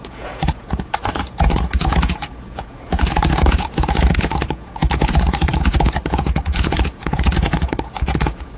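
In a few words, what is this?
keyboard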